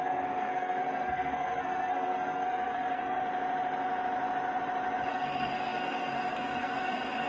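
Metal lathe running under power with a steady high whine from the spindle drive while a boring bar cuts inside the bore of the spinning metal part. About four and a half seconds in, a brighter hiss joins the whine for a few seconds.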